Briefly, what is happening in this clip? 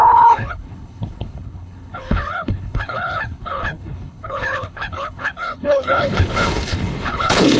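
Canada goose honking.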